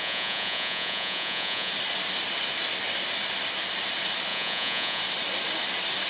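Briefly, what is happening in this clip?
Steady, loud hiss of steam from a railway steam locomotive standing nearby, changing in level at a couple of points.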